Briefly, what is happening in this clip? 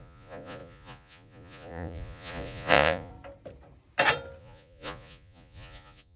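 Irregular metal clanks, knocks and scrapes as a steel Unistrut channel is set on a sawmill's steel track and a cant hook is levered against it to push a log toward the stops; some clanks ring briefly.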